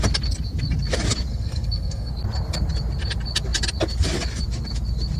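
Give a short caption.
Scattered light clicks and knocks of a climbing treestand's metal frame and hardware being handled while its nuts are taken off for assembly. A faint, steady high insect chirp runs underneath.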